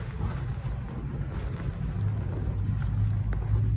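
Reformed gym chalk crunching and crumbling as a block is broken apart by hand and the fingers dig into the powder, with a few faint crackles. A steady low background rumble is louder than the chalk throughout.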